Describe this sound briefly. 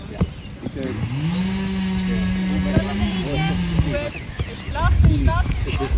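Outdoor youth football sounds: children and touchline spectators calling out.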